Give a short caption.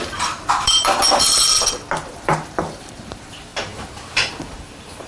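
A wooden spatula stirring vegetables in sauce in a wok: scattered knocks against the pan.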